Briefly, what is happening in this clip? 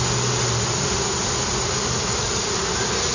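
Steady buzzing of a honeybee swarm massed on the ground.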